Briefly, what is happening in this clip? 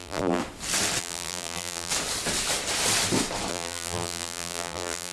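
Rustling and handling of packaging.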